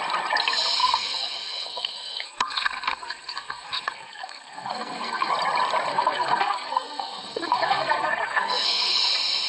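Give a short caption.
Scuba diver breathing through a regulator underwater.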